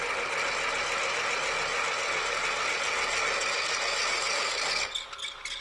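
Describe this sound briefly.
Milling machine spindle turning a 51/64 in twist drill that cuts steadily down into a cast iron crosshead: a constant machine whine over a cutting hiss.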